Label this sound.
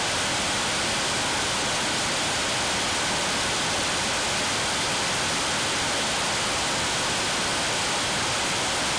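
rocket engine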